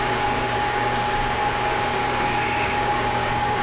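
Three faint computer-mouse clicks, spaced a second or more apart, as an arc is placed in a CAD sketch, over a faint steady hum.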